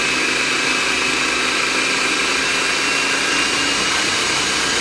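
Electric food processor running steadily with a motor whine, puréeing softened cauliflower until smooth. The motor is switched off right at the end and winds down.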